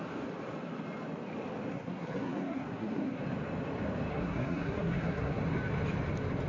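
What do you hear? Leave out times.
SU46 diesel locomotive shunting with a rake of passenger coaches: the engine running with rail and wheel noise.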